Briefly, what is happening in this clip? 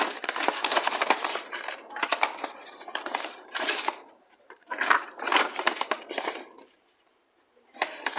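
Plastic wrapping and a folded paper sheet crinkling and rustling as they are handled and unfolded, in several bursts with short pauses between.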